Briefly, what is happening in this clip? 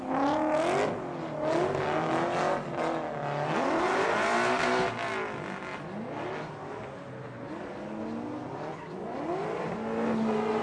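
Nissan Skyline GT-R R33's RB26DETT twin-turbo straight-six revving up and down again and again while drifting, over the hiss of sliding tyres.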